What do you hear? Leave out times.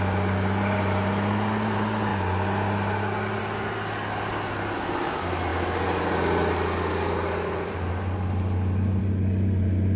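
Big New Holland farm tractor diesel engines running steadily, one towing a slurry tanker.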